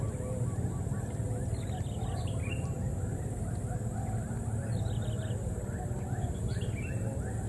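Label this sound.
animal calls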